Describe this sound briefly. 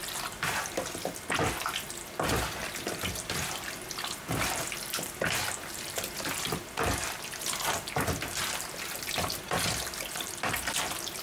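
Wet squelching and knocking of hands tossing marinated chicken pieces in flour in a bowl.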